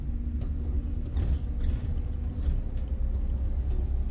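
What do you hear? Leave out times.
City bus on the move, heard from the driver's cab: a steady engine drone over a heavy low road rumble, with rattles and clicks from the bus interior.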